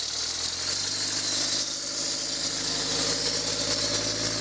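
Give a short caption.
Engine of a 2015 Whitbread challenge truck (tube-framed off-road truck) being revved and driven hard up a steep dirt hill.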